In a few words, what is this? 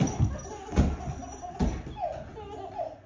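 baby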